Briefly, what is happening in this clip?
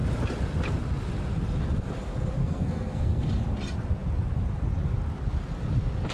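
Heavy wind noise buffeting the microphone, a steady low rumble, with a few short faint clicks.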